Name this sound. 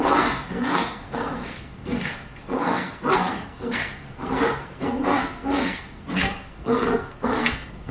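dog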